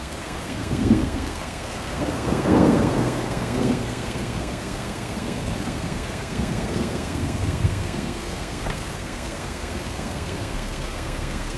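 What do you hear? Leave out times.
Steady rain with low rolls of thunder.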